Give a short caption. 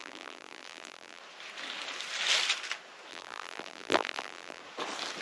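Footsteps crunching through dry fallen leaves.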